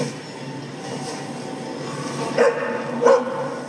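Dog barking twice, two short barks less than a second apart in the second half.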